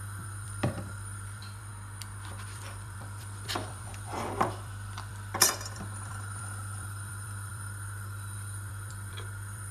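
A few short knocks and clinks of kitchen utensils being handled, a knife and butter on a worktop and a pan, the loudest a little past halfway, over a steady low hum.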